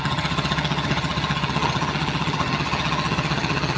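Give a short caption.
VST Shakti power tiller's single-cylinder diesel engine running steadily under load with a rapid knocking beat as it tills a flooded, muddy paddy field.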